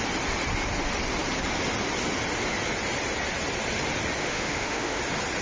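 Fast-flowing floodwater rushing and churning: a steady, even noise.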